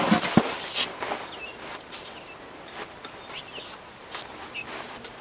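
Wire grid panels of a magic-panel storage cube being handled and joined with hog rings and hog ring pliers: a cluster of knocks and rustling in the first second, then scattered light clicks.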